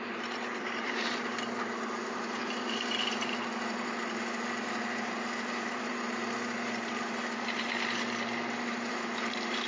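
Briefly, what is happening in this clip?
A steady motor hum with several even tones throughout.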